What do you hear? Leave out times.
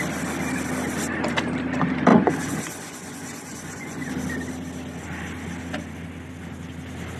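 Hand sanding of body filler on a car door panel with a small sanding block.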